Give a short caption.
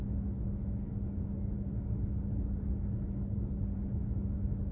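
Container ship's machinery running at sea, heard aboard: a steady low rumble with a constant hum.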